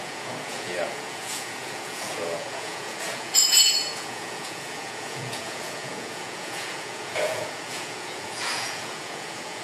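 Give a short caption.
Scattered knocks and clinks of ceramic tile work, a hand tool chipping at broken tile pieces.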